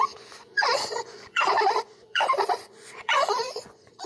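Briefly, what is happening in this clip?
A French bulldog whining.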